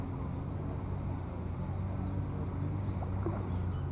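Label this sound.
bird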